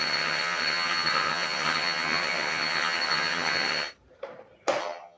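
Agaro Regal Plus 800-watt stick vacuum cleaner running steadily with a high whine over its airflow, then cutting off abruptly about three and a half seconds in. A few short plastic clicks and knocks follow as the dust container is handled.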